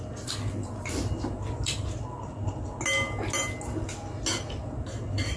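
Metal spoon and fork clinking and scraping against a glass bowl, a handful of separate clinks with the loudest about three seconds in, ringing briefly. A steady low hum runs underneath.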